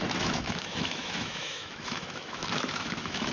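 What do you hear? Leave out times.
Plastic fish-shipping bags crinkling and rustling as they are handled, in two stretches of irregular crackly rustling.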